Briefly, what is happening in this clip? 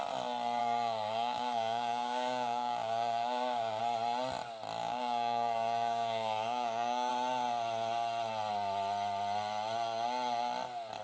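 A 070 two-stroke chainsaw running under load, cutting through a coconut palm trunk. Its engine pitch wavers up and down as the chain bites into the soft wood, with a few brief dips in speed.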